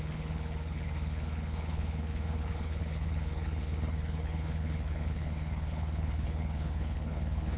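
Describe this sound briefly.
IHI 9VX-3 mini excavator's diesel engine running steadily while the machine grades dirt and tracks, its level swelling slightly a few times as the load changes.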